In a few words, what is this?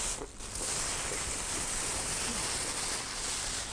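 plastic bag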